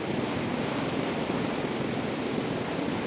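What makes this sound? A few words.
ocean waves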